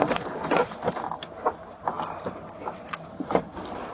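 Clothing rustle with scattered clicks and knocks as a seatbelt is pulled over and fastened across a person in a car's back seat, rubbing close against a body-worn camera's microphone, over a steady faint high hiss.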